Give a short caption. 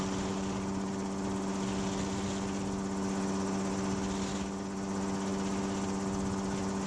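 Small propeller engine of the camera-carrying aircraft running steadily at a constant pitch, close to the microphone, with a hiss of airflow over it.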